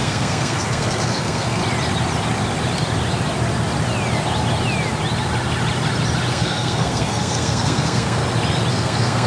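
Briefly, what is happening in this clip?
Small songbirds chirping and trilling in short repeated phrases over a steady low outdoor rumble.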